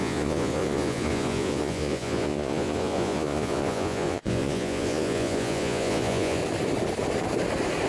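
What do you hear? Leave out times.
Surf breaking and washing up a sandy beach.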